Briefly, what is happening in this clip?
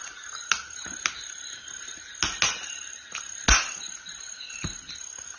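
Plastic back cover of a DZ09 smartwatch being pressed and snapped onto the case: a series of small clicks.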